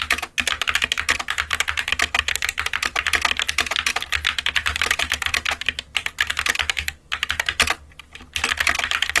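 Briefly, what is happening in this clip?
Fast typing on an SK61 60% keyboard with Gateron optical red switches, set on a desk mat: a continuous run of key clicks with a few brief pauses.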